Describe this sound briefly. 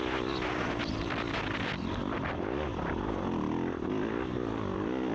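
Yamaha motocross bike engine being ridden hard, heard close from an onboard camera, its pitch rising and falling again and again as the throttle is worked and gears are changed.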